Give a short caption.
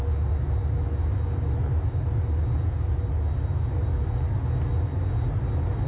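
In-flight cabin noise of an Airbus A321neo heard at a window seat: a loud, steady low rumble with a faint steady tone running above it.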